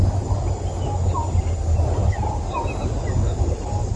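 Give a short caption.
Outdoor ambience: a steady low rumble.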